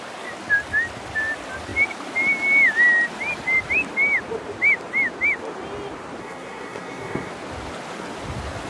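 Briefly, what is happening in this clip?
Shallow river running over stones, a steady rush of water.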